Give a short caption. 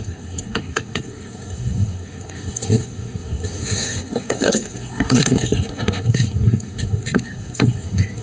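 Small hand tool digging into wet, stony soil: a run of sharp knocks as the blade strikes stones.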